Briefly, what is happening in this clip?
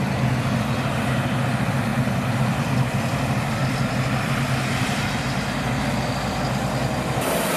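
Deutz-Fahr 5690 HTS combine harvester running steadily while harvesting barley: a constant engine hum under the rushing hiss of the threshing and straw spreading.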